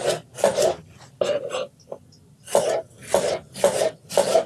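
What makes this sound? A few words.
knife chopping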